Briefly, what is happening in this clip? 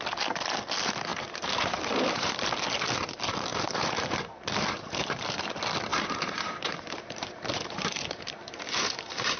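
Thin clear plastic bags crinkling and rustling as plastic toy train cars are handled and slid out of them, with scattered small clicks.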